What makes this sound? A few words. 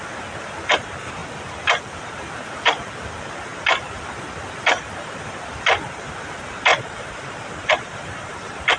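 clock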